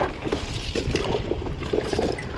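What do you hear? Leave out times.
Mountain bike riding over rough, rocky trail: a steady rushing noise with frequent knocks and rattles as the tyres hit rock and the bike shakes.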